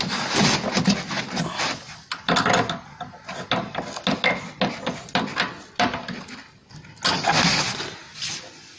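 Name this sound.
duct hose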